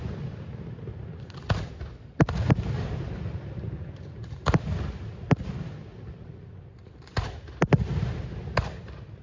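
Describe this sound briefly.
Fireworks display.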